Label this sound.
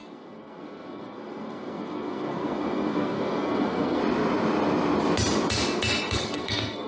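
hammer on anvil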